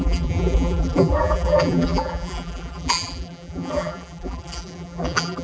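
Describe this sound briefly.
Small metal parts being handled and fitted by hand into a steel clutch plate: light handling noise with a few scattered sharp metallic clicks.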